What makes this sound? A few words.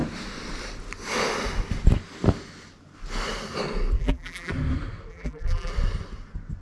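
breathing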